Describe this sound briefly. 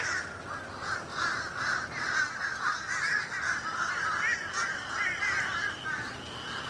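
A large flock of birds calling all at once, a dense and continuous din of chattering calls that the birds keep up the whole time: the birds are going crazy.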